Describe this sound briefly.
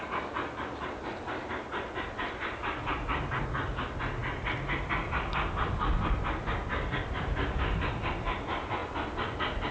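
Durango & Silverton No. 473, a K-28 class 2-8-2 narrow-gauge steam locomotive, chuffing with fast, even exhaust beats and steam hiss, growing louder as it approaches.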